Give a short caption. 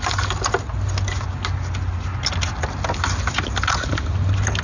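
Hand work on an engine's fuel rail and plugging the plastic injector wiring connectors onto the new injectors.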